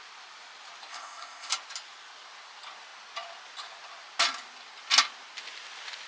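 A few sharp clicks and knocks over a steady soft hiss, the two loudest under a second apart just past the middle.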